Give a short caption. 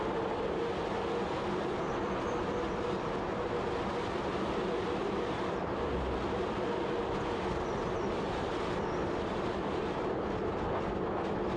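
Steady rush of wind on the microphone of a bicycle descending a paved road at speed, mixed with tyre rumble on the asphalt.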